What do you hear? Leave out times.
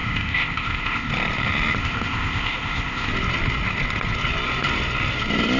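2011 KTM 300 two-stroke enduro motorcycle heard on board, the engine revving up and down as it is ridden over a rough, rocky trail. A few sharp knocks come from the bike over the rocks.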